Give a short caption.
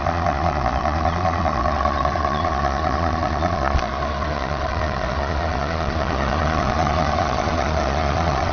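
Scania S520 truck's V8 diesel engine running steadily at low revs.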